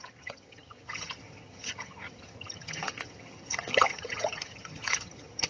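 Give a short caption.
A steel shovel digging into a water-filled hole of wet mud, with scattered scrapes, squelches and sloshes.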